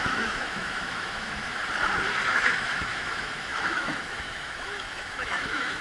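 River water rushing and splashing along the hull and side oar of a wooden boat running through rapids, a steady rush, with people's voices faint underneath.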